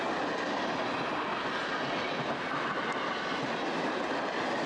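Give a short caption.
Freight train of tank cars and covered hoppers rolling past at a steady speed, its steel wheels running on the rails with a loud, even noise that does not let up.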